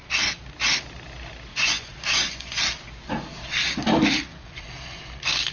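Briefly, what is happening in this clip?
An aerosol spray-paint can being shaken, its mixing ball rattling inside.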